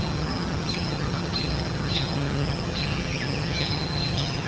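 Outdoor ambience: scattered short, high chirps from small birds and insects over a low, steady rumble.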